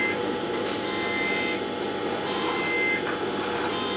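Industrial overlock sewing machine running steadily, with a high whine that cuts in and out every second or so.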